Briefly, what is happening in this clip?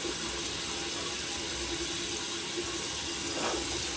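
Bathroom sink tap running steadily as a face mask is rinsed off with water.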